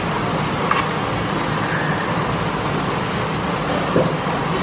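Steady low hum and noise of a Korean barbecue restaurant around a tabletop grill. There is a light clink of utensils about a second in and another near the end.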